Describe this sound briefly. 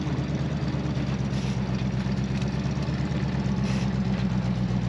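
GAZ-66 truck's engine running under load as the truck crawls through bog mud on arch tyres, its revs rising and falling.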